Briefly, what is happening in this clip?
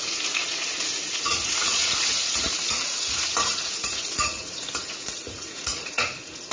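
Chopped garlic sizzling in hot oil in a stainless steel kadai, frying with cumin and a cinnamon stick.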